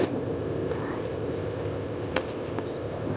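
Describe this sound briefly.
A few light taps of small hands on a cardboard box over a steady background hum.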